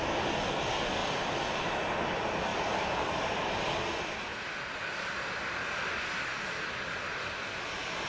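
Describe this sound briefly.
Boeing 737-700's CFM56-7B turbofan engines running at taxi power, a steady jet rush with a faint high whine as the airliner taxis.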